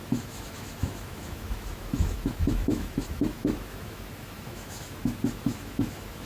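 Dry-erase marker writing on a whiteboard: faint short strokes and taps, a run of them about one and a half to three and a half seconds in and another near the end.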